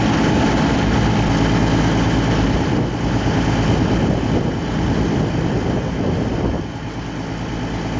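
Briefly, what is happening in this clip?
Deutz turbo diesel engine of an Extec mobile tracked jaw crusher running steadily at idle.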